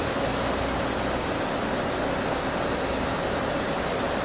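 Steady noise of a jet aircraft in flight, engine and rushing air blended into an even, unbroken sound.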